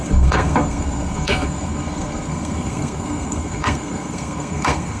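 A ceramic spoon clinking against the side of an enamelled pot while stirring: five short sharp clinks, two close together about half a second in, then single ones spread over the next few seconds.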